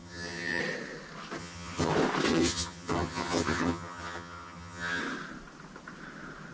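Footsteps scuffing and knocking on the loose rocky floor of a mine tunnel, a quick run of them from about one and a half to three and a half seconds in, with soft breaths before and after.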